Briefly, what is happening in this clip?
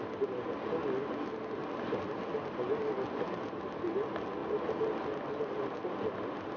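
Steady road and tyre noise of a car cruising at freeway speed, heard from inside the car, with a faint, muffled talk-radio voice underneath.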